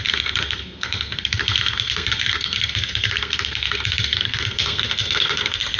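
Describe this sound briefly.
Continuous fast typing on a Synovia mechanical keyboard with Hyperglide Cherry MX Black linear switches lubed with Tribosys 3204, a stainless steel plate and GMK Space Cadet keycaps: a dense stream of key clacks.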